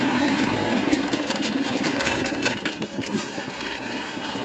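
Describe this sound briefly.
Sherco 300 SE Factory's single-cylinder two-stroke engine running under way, its note swelling and dipping as the throttle opens and closes.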